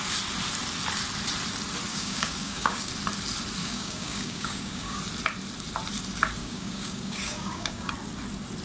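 Minced chicken and tomato sizzling in a wok while a wooden spoon stirs it, with scattered light taps and scrapes of the spoon against the pan.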